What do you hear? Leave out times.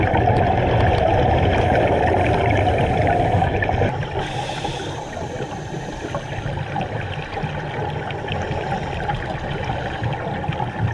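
Underwater sound of scuba divers breathing through their regulators: exhaled bubbles gurgle and rush in surges.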